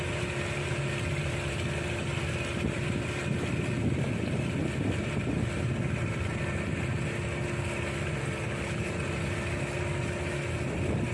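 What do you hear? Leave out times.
The engine of a small wooden-style river long boat running steadily under way.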